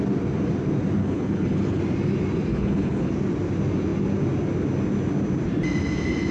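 CRRC light-rail tram running, a steady rumble of motors and wheels on the rails. About six seconds in, a high steady whine joins it.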